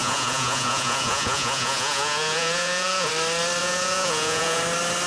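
Shifter kart's two-stroke engine run hard through a corner: the note dips in the bend, then climbs under full throttle, with two quick upshifts about a second apart, each a sudden drop in pitch followed by another climb.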